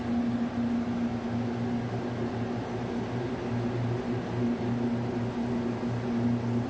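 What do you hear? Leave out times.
Large CNC vertical turning lathe running steadily while machining the inside diameter of a steel tunnel boring machine part: a steady machine hum with a low drone.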